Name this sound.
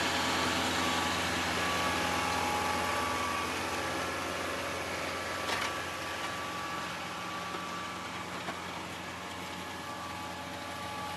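tractor engine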